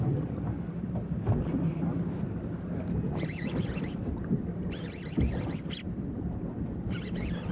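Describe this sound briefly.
Wind buffeting the microphone over water sloshing against a small fishing boat's hull, with a low steady hum underneath. A couple of sharp knocks stand out.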